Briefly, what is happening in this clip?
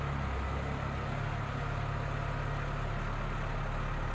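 Farm tractor's diesel engine running steadily while its front loader pushes cow manure.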